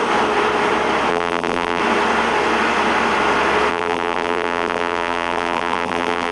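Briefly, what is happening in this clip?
Heavy diesel engines of a Shantui crawler bulldozer and a loaded dump truck running steadily under load as the dozer pushes the truck out of soft ground.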